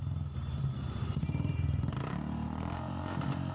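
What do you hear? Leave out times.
Royal Enfield Bullet single-cylinder engine running and being revved through a modified aftermarket 'firecracker' silencer, loud.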